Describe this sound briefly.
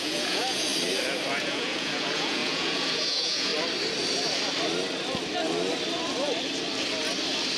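Small moped racing engines running and revving on a grass track, a steady buzzing drone with wavering pitch, mixed with people talking nearby.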